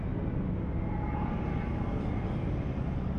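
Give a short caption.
Steady road traffic noise, a continuous rumble of vehicles with a few faint steady tones over it.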